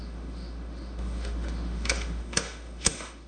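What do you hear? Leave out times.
Slide hammer knocking against its stop as it pulls the gimbal bearing out of a MerCruiser gimbal housing. Sharp metal knocks come now and then.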